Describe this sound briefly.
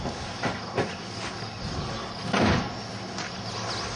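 A 1991 Chevrolet Corsica's engine idling with a steady low hum.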